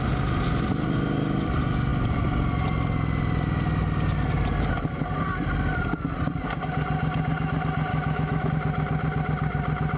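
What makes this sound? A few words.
motorcycle engine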